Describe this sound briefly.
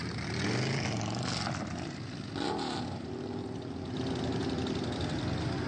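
Several cruiser motorcycles, Harley-Davidson V-twins among them, idling and being revved close by. The engine pitch rises and falls again and again as throttles are blipped.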